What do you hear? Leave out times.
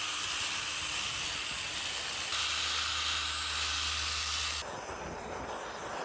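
Cordless drill spinning a stiff brush wheel against charred wood, scrubbing the burnt surface off a torched carving: a steady whirring scrub with a low motor hum in places, changing abruptly a few times.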